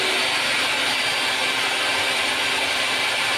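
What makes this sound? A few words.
table saw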